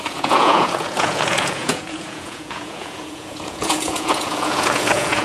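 Two mountain bikes ride past one after the other on a rocky dirt trail: tyres crunching over dirt and stones, with the bikes rattling and clicking. The first passes about half a second in and the second about three and a half seconds in.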